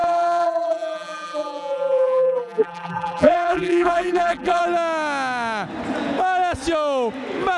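A male commentator's drawn-out goal cry: one long held shout whose pitch sinks slowly for about three seconds, then more excited shouting. A crowd cheers underneath.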